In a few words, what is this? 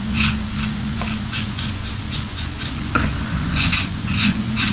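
safety razor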